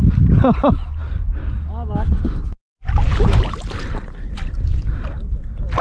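A man's short exclamations early on. After a brief break there is water splashing and sloshing from a hooked fish thrashing at the surface near the boat.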